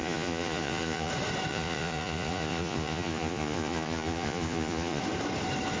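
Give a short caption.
KRL Commuter Line electric commuter trains passing on the line: a continuous loud rumble and rail noise of the wheels on the track.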